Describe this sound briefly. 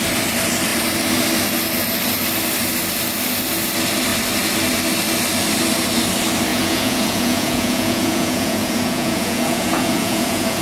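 TIG welding arc running continuously on a steel pipe joint: a steady hiss with a constant hum underneath, the upper hiss rising and easing in stretches as the weld goes on.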